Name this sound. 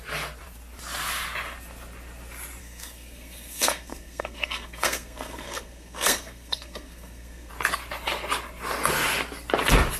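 cardboard box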